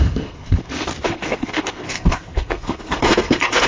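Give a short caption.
A large cardboard shipping box and its packing being opened and handled: a dense, irregular run of rustling, scraping and crinkling.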